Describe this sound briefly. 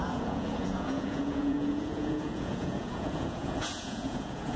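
Budd/Mafersa Série 1100 electric multiple unit pulling away, its traction motors whining and rising slowly in pitch as it gathers speed, over steady wheel-on-rail rumble. A few sharp clicks come from the wheels running over the track.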